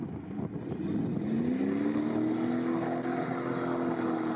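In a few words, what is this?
SUV engine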